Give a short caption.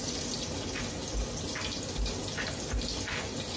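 Steady hiss of a breaded cubed steak frying in hot oil.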